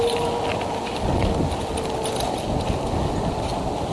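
Scattered small clicks and a few soft knocks, with some rustling, as a climber shifts about among eagle-nest sticks and climbing gear.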